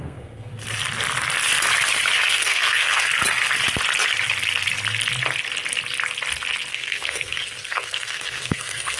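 Whole green chillies hitting hot oil in a kadai for a tadka of cumin, bay leaves and asafoetida: a sudden loud sizzle and crackle about half a second in, strongest over the next few seconds, then settling to a steady sizzle. Two sharp knocks of the steel spatula against the pan come partway through as it is stirred.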